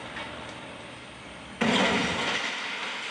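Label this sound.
wrecking ball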